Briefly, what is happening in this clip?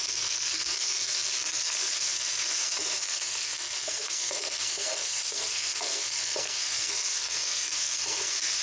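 Chopped tomatoes, onion and spices sizzling in hot oil in a nonstick pan as a tadka, with a spatula scraping and tapping the pan as it stirs.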